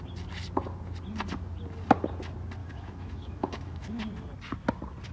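Tennis rally on a hard court: a tennis ball struck by rackets and bouncing, heard as sharp, spaced pops, the loudest about one and a half seconds in, over a steady low hum.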